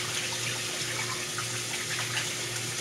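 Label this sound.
water tap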